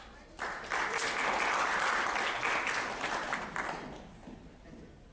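Audience applauding: a burst of clapping that swells about half a second in, holds for about three seconds, then dies away.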